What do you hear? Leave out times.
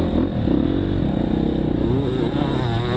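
Dirt bike engine running under way on a rough trail, heard from on the bike.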